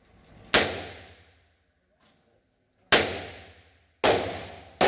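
Smith & Wesson Model 19 revolver firing .38 Special rounds: five shots, spaced unevenly, the last two fired in quick succession near the end. Each shot echoes briefly in the enclosed indoor range.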